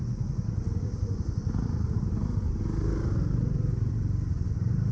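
Motorcycle engine running, a steady low rumble.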